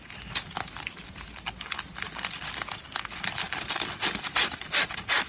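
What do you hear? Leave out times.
9 mm plastic strapping band crackling and rustling as a strip is bent and threaded by hand through a woven mat of the same band, with many small sharp clicks and scrapes.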